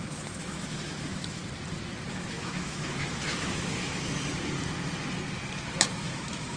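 Skewered fish sizzling on a charcoal grill, a steady crackling hiss over a low rumble, with one sharp click about six seconds in.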